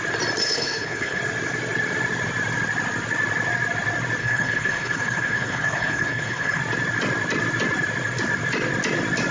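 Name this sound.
impact wrench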